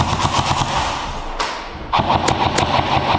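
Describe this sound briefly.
Electric airsoft guns firing full-auto.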